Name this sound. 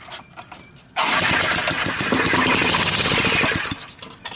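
small engine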